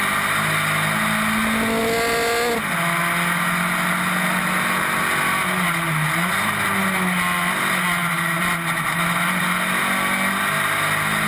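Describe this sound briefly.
Single-seater racing car's engine heard onboard at racing speed, its pitch climbing and falling with the throttle through corners.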